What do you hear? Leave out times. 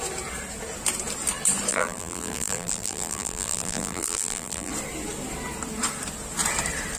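A spatula stirring rice flour and hot water into dough in a stainless steel bowl, scraping and knocking against the metal in irregular clicks and taps.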